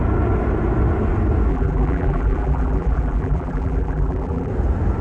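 Low rumble of a departing Airbus A320-232's IAE V2500 jet engines heard from a distance after takeoff, slowly fading, with a faint steady whine above it.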